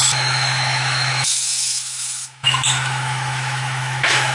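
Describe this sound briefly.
Water running and pouring in a kitchen sink and pot while rice is being cooked.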